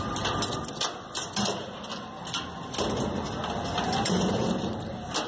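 A handful of irregular sharp clicks and knocks over low outdoor background noise.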